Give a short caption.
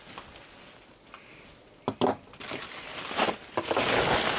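Bubble wrap being pulled off and handled, the plastic crinkling and rustling in irregular bursts.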